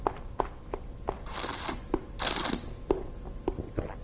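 Mouth sounds of a person tasting a mouthful of red wine: small wet lip and tongue smacks throughout, and two short hissing breaths of air about a second and a half and two and a half seconds in, the second the louder.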